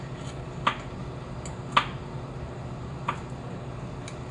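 Metal thermometer probe knocking against the inside of a stainless steel saucepan as it is stirred: four sharp clicks about a second apart, over a faint steady low hum.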